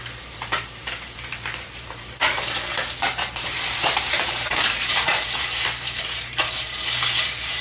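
Crappie fillets sizzling in a nonstick skillet: a quiet sizzle with a few light clicks at first, then suddenly louder and crackling from about two and a half seconds in.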